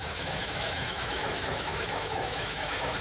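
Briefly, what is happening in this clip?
A raw carrot being grated on a flat metal hand grater in a stainless-steel bowl: quick, continuous rasping strokes with metal scraping and the odd clink on the bowl.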